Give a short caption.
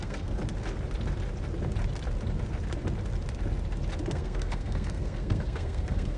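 Pouring rain falling on a car's roof and windshield, heard from inside the moving car: dense scattered raindrop taps over the car's steady low rumble.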